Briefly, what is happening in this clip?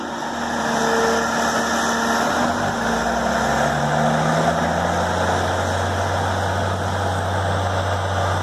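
Diesel engine of a loaded articulated dump truck running as it drives up and passes close by.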